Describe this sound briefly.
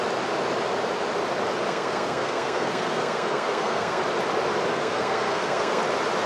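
Oder river in flood, its fast brown water rushing and churning past the bridge piers, embankment walls and a snag of branches: a steady, unbroken rush of water.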